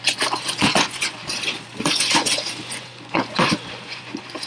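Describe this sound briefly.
Trading-card box and pack wrappers being torn open and crinkled by hand: irregular crackling rustles and sharp clicks, on and off, with short pauses.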